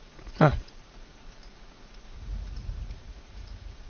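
A few faint computer mouse clicks, spaced irregularly, with a faint low rumble around the middle.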